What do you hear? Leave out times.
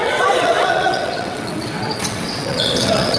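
Basketball game sounds in a large covered court: a ball bouncing on the concrete floor, with players and spectators calling out and talking.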